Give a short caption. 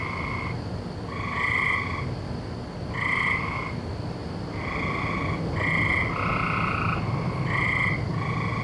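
A chorus of frogs calling at night.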